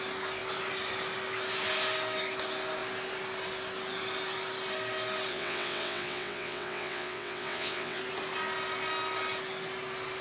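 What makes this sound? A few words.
vacuum cleaner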